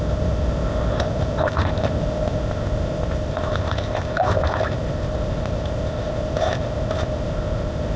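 Plastic ice scoop scraping and scooping snow and slush out of an ice-fishing hole: a short crunch about one and a half seconds in, a cluster of scrapes around four to five seconds in, and a few fainter ones later.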